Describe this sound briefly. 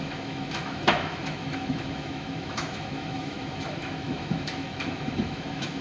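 Miele PT 5136 tumble dryer running.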